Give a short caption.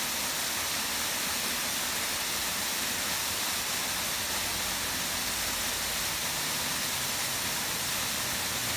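Waterfall pouring down a rock face into a pool: a steady, even rushing hiss that never changes in level.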